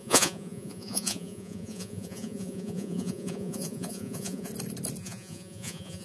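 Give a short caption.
Scattered small metallic clicks and taps of a hex key and bolts on a brush cutter's aluminium clutch housing as the shaft mount is fastened.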